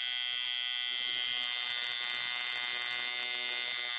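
Tattoo machine buzzing steadily as its needle works on the inside of a lower lip, one loud unbroken electric buzz.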